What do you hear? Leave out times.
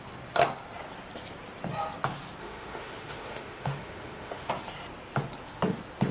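Metal spoon stirring a thick, sticky flour-and-water batter in a stainless steel bowl.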